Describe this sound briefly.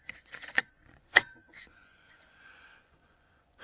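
A single shot from a Vulcan 3 air rifle fitted with a muzzle brake.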